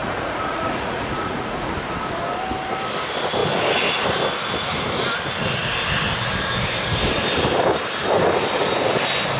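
Airbus A319 corporate jet's twin jet engines running in a steady roar as the airliner rolls out and slows on the runway after landing.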